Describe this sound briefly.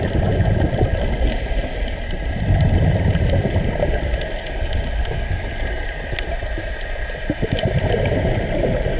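Underwater ambience.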